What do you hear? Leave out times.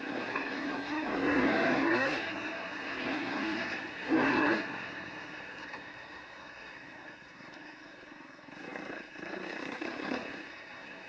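Off-road vehicle engine running as it is ridden along a dirt trail, with repeated bursts of throttle.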